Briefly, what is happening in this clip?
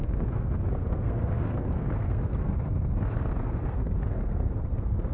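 Wind rushing over the camera microphone of a moving BMW F800 motorcycle, with the bike's 798 cc parallel-twin engine and road noise running steadily underneath.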